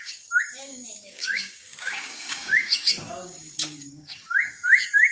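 Common myna fledgling giving short, rising begging chirps, about eight in a row, coming faster near the end.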